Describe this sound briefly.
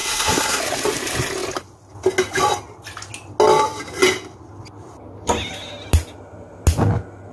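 Kitchen tap water running steadily over sliced bitter melon in a stainless-steel bowl and mesh strainer as the pieces are rinsed by hand.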